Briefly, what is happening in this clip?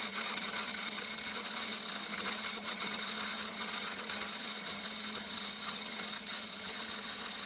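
Hobart gas-shielded MIG welder running a bead with .035 wire and 75/25 argon-CO2 on 1/8 in bar stock. A steady hum and a few short spurts come first.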